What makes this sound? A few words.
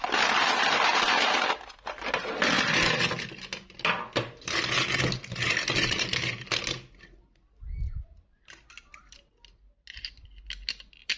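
plastic toys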